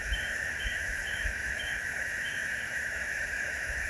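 Steady drone of insects with a short, higher chirp repeating about twice a second. Soft low thuds come now and then.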